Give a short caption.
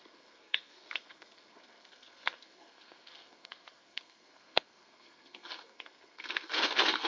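Plastic bags crinkling and rustling in irregular bursts as guinea pigs clamber over and rummage through bagged food, with a few sharp clicks.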